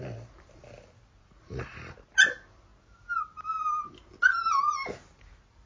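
A dog vocalising: a few low grumbling sounds, then a short sharp yelp and two high whines, the last one falling in pitch.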